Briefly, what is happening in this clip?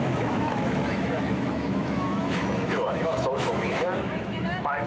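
Engines of a pack of dirt-track hobby stock race cars running together at slow pace, their pitches wavering up and down as drivers blip the throttle.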